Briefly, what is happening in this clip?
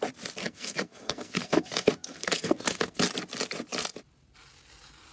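Slime being pressed, poked and squeezed by hand, making sticky clicking and popping sounds.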